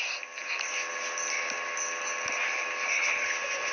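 A steady hiss of noise with a few faint steady hum tones underneath, dipping briefly about half a second in.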